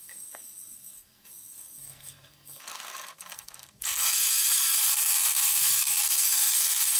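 Table saw running with its blade cutting through plywood: a loud, steady, hissing whirr that starts abruptly about four seconds in. Before it, quieter rubbing and handling noise as the plywood sheet slides across the saw table.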